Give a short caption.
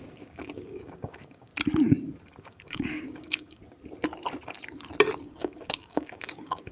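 Close-miked chewing and biting of fried potatoes, grilled meat and pizza, with many sharp clicks of metal cutlery against a ceramic plate.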